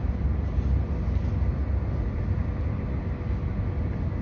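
Wind rumbling on the microphone, a steady low rumble with a faint steady hum underneath.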